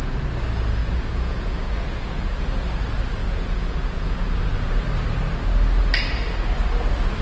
Sitting on a bench in the early afternoon. General atmosphere of the place.
Projekt - Klangpromenade Essen - topographic field recordings and social ambiences